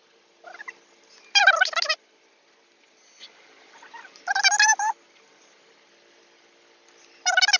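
Three short, loud, wavering animal-like calls, about three seconds apart, with a couple of fainter calls between them, over a faint steady hum.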